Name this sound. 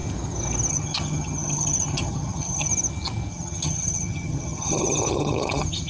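insect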